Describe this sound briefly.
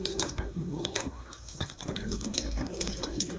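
A small dog gnawing on a stick-shaped dog chew held in a hand: faint, irregular clicking and crunching bites.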